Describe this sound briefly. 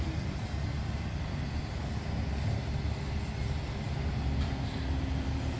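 Union Pacific intermodal freight cars rolling past: a steady low rumble of steel wheels on rail.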